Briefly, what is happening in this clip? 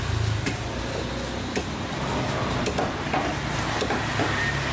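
Knife blade chopping through fish onto a wooden chopping block: a run of irregular sharp knocks.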